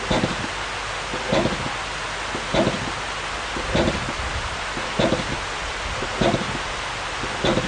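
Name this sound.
waterfall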